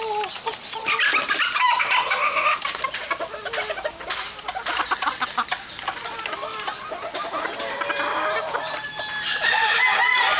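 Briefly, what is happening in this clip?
Young gamefowl cockerels clucking as they feed, with several crows among the flock.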